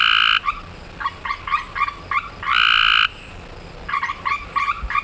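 Cope's gray tree frog (Hyla chrysoscelis) male giving its advertisement call: two loud, fast trills of about 50 pulses a second, each lasting well under a second and spaced about three seconds apart, with other frogs calling more faintly in the background.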